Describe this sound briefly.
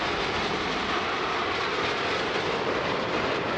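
Jet noise from several Aermacchi MB-339 jet trainers, each powered by a single turbojet, flying past as the formation crosses in a bomb-burst manoeuvre. The noise is loud and steady throughout.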